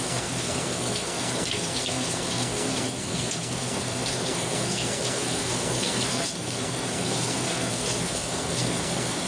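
Bathroom tap running steadily, an even hiss of flowing water.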